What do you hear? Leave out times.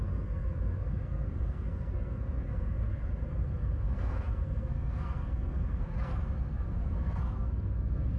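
Car interior road noise while driving on a country road.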